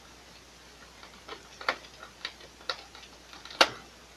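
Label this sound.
screwdriver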